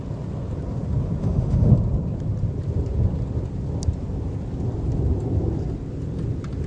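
A long roll of thunder rumbling, loudest about one and a half seconds in and dying down near the end, with rain falling.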